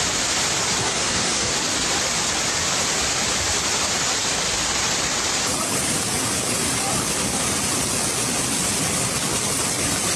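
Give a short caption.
Muddy flash-flood water rushing and churning through a city street: a loud, steady noise of fast-moving water.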